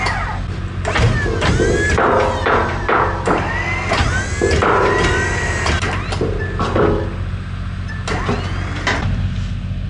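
An angle grinder working steel C-channel in a run of short, hard bites, its whine bending in pitch with each one, over the steady hum of an idling engine.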